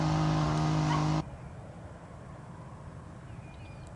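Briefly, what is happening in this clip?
A motor engine running steadily with a constant pitched drone.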